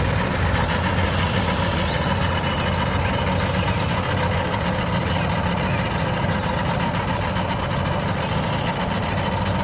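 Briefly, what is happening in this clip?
Outboard motor of a small fishing boat running as the boat pulls away from the dock.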